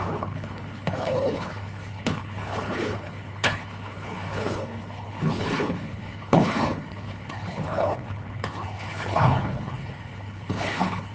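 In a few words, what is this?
stirring food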